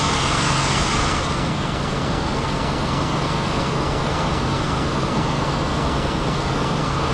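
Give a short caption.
Helicopter in flight.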